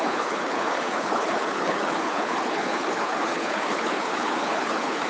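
Steady rush of a fast stream flowing over rocks.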